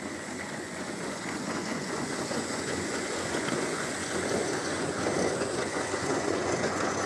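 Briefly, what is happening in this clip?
Model railway train running along its track, its small electric motor whirring and its wheels rattling over the rails with a thin steady whine.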